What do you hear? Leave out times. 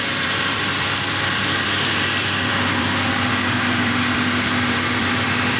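Atta chakki flour mill running, belt-driven by its 15 hp electric motor: a steady mechanical whir with a low hum underneath.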